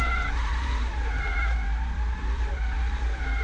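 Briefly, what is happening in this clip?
Toyota JZX100's straight-six engine, heard from inside the cabin, revving up and down again and again as the car is driven through drifts, over a constant deep rumble.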